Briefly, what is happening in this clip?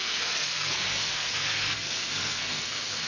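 Multihead weigher running with IQF frozen product flowing through its stainless steel feeders and hoppers: a loud, steady hissing rush.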